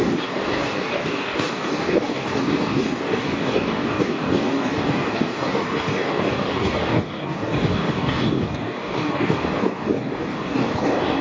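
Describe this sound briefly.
Passenger coaches of a train rolling past with a steady rumble and the clatter of wheels over rail joints.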